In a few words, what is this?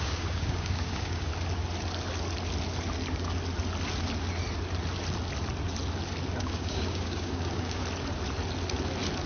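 ferry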